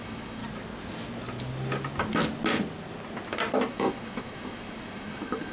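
Several short, sharp clicks and knocks from the plastic housing and cord of a partly dismantled angle grinder being handled and set down, over a steady hiss.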